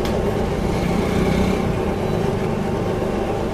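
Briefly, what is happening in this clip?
Steady machine hum with a few fixed tones, and three faint light clicks as whole areca nuts are handled on a perforated metal sheet.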